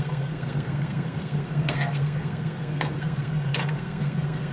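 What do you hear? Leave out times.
Chicken breast, shimeji mushrooms and peppers sizzling in butter in a frying pan while a metal spoon stirs them, with about ten scattered clinks of the spoon against the pan. A steady low hum runs underneath.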